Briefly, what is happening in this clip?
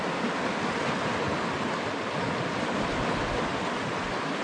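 Steady rush of river water running over rapids and rocks.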